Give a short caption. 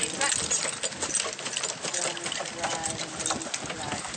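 People talking nearby, unclear, with the hoofbeats of a horse pulling a two-wheeled driving cart along the rail and many irregular sharp clicks.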